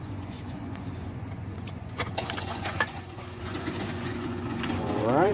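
A 3/4 hp two-stage InSinkErator garbage disposal, just plugged in: a few clicks, then about three and a half seconds in its motor starts and runs with a steady hum. A short rising voice sound comes near the end.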